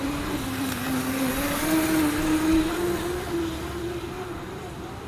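Razor MX350 electric mini dirt bike's motor whining, rising in pitch as it speeds up, then holding steady and fading away.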